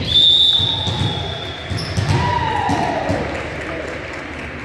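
Basketball dribbled and bouncing on a gym court, with thuds of footsteps and voices echoing in the hall. A high squeak comes just after the start and fades, and a falling squeal comes midway.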